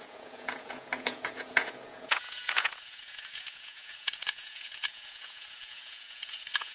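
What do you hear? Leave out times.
Metal-on-metal clicks, taps and scrapes as a flat metal tool and hands work at a copper jewellery box, prying at the velvet-lined panel in its lid.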